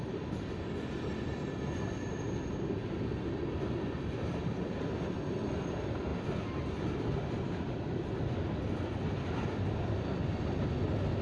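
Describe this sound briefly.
Freight cars rolling past close by.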